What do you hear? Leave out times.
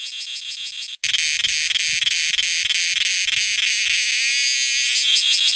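Cicadas buzzing: a shrill, fast-pulsing drone.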